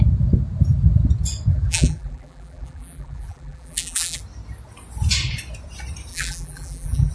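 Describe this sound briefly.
Scattered metal clicks and clinks from a ratchet strap's ratchet and hooks being worked by hand.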